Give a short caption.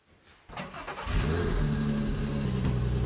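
Scattered handling clicks and knocks.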